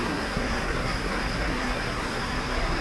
Menashe Ben Israel St, Jerusalem, Israel - Old Graveyard in Jerusalem
Old Graveyard in Jerusalem, Evening time